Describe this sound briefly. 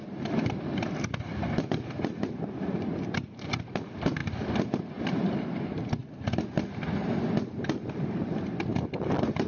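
Fireworks display going off continuously: a dense, unbroken barrage of booming bursts with many sharp cracks and bangs layered on top.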